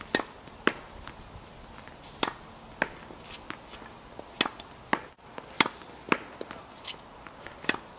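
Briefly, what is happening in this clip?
Tennis ball being hit by rackets and bouncing on a hard court during a baseline rally.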